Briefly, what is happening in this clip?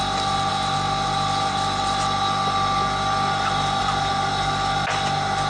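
Steady mechanical hum.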